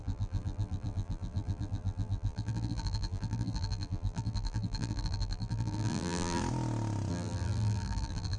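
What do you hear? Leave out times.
Single-cylinder Royal Enfield engine idling with a steady thudding beat through an exhaust fitted with a turbo whistle insert, which adds a faint whistle on top.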